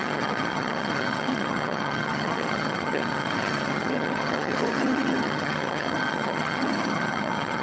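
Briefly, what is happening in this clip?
Diesel-hauled passenger coaches rolling slowly past over a level crossing: a steady rumble of steel wheels on rails with scattered clicks over the rail joints and a thin, steady high tone on top.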